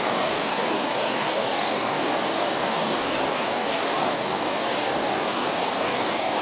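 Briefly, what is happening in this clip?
Fast river water running steadily over rocks, a loud, even rushing.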